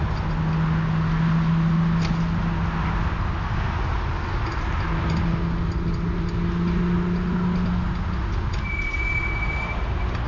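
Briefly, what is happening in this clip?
Road traffic heard from a moving bicycle: a steady low rumble of wind and road noise, with motor vehicles passing and engine hums coming and going.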